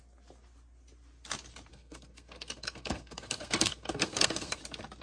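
Plastic Pup-Peroni dog-treat bag crinkling as a hand rummages inside it for a treat stick: a quick, uneven run of crackles starting about one and a half seconds in.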